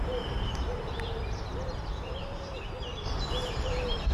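Birds calling outdoors: a run of short, low, arched notes repeating every half second or so, with higher short chirps over a steady low background rumble.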